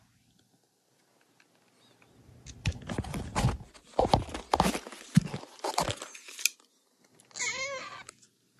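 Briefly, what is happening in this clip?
Male calico cat meowing: four drawn-out meows with a wavering pitch.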